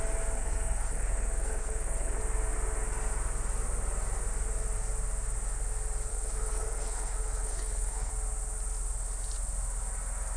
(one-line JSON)
{"title": "Negast forest, Waldteich, Pond, Rügen - Propellerplane passes over", "date": "2021-08-08 21:18:00", "description": "Small propelled aircraft on a late summer evening", "latitude": "54.38", "longitude": "13.28", "altitude": "3", "timezone": "Europe/Berlin"}